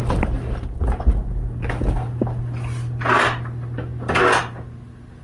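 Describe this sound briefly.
Hotel room door unlocking with a sharp latch click and swinging open, bags and packages rustling as they are carried in.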